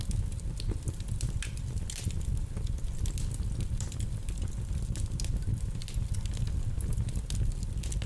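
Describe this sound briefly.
Wood fire crackling in a fireplace insert: irregular sharp pops and snaps over a low steady rumble.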